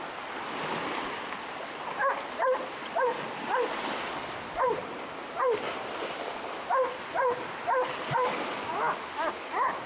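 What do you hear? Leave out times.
A dog barking repeatedly: short, sharp barks in irregular runs.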